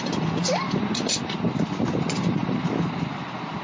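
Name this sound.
chair parts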